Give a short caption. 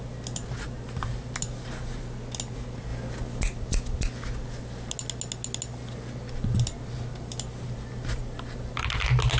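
Custom 60% mechanical keyboard with lubed NovelKeys Cream linear switches on a polycarbonate plate, in a foam-filled walnut case with tape mod and PBT keycaps.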